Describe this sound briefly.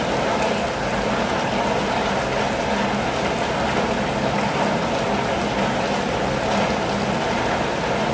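Steady rain falling on a campervan, a constant even patter with no single sounds standing out.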